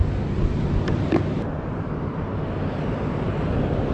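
Surf washing onto the beach with wind rumbling on the microphone, steady throughout; a couple of short clicks a little over a second in.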